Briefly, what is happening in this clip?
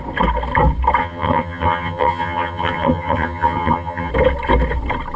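Choppy water slapping and splashing against the hull of a small sailing dinghy under way, with irregular short knocks over a steady rush of water.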